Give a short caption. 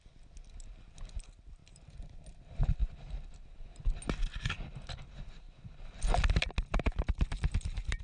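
Handling noise from a GoPro camera being moved about in a gloved hand.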